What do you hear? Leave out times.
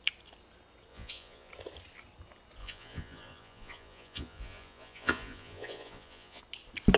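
A person biting and chewing food close to the microphone, with irregular crunches and clicks.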